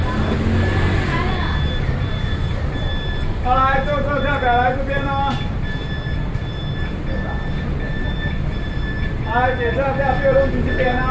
After getting off from the platform go through the underpass railway station, Sony PCM D50 + Soundman OKM II